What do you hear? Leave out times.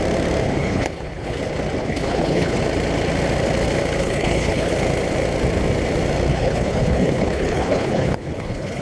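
Racing go-kart's engine running hard, heard from the kart itself.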